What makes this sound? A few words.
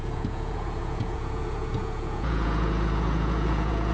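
tractor engine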